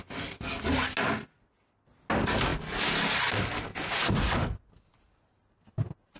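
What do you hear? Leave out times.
Irregular knocks, thuds and scraping as a large thin wooden sheet is pulled out and handled.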